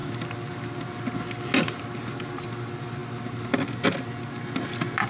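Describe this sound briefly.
Small sharp clicks and taps of mini pliers and a plastic wiring connector as a wire's crimped terminal is pushed into its pin slot.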